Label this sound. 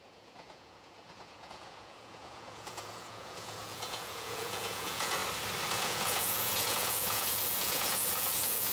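train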